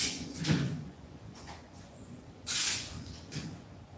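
Chinese brush sweeping across mulberry paper in quick strokes: two short swishes in the first second, a louder one near three seconds in, and fainter ones between.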